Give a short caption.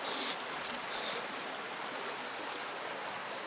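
Small stream running below, a steady, even rush of water.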